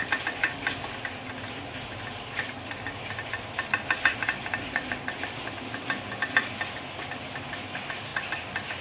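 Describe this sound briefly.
Home-made pop-pop boat, an aluminium mackerel tin with a coiled aluminium tube boiler heated by a tea light, running with a faint, rapid ticking as the steam pulses water in and out of the tube. The ticking swells and fades in stretches.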